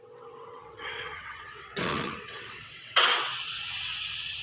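Two sudden thuds about a second apart over a steady background noise, the second followed by a sustained rushing noise.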